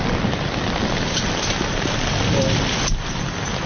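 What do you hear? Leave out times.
Heavy rain pouring down in a steady downpour around a pop-up canopy.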